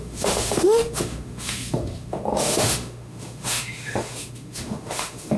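A kitten mewing once, briefly, about a second in, among scattered soft clicks and rustles.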